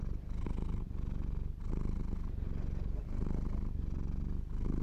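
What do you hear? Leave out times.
Domestic cat purring close to the microphone, a continuous low rumble that pulses in an even in-and-out rhythm.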